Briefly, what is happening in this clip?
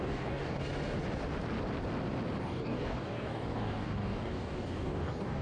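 Woltjer-built racing kart engine heard onboard at speed, its pitch rising and falling as the driver accelerates and lifts through the corners and straights.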